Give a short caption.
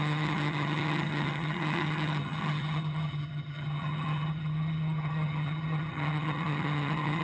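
Formula Basic single-seater race car's engine running hard at high revs.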